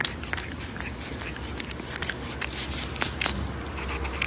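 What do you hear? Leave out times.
A cat chewing and licking at its own front paw: a steady run of small wet clicks and smacks.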